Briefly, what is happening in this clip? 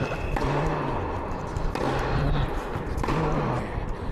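A tennis rally on an indoor hard court.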